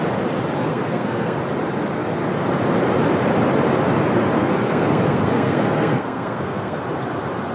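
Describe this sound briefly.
Breaking ocean surf.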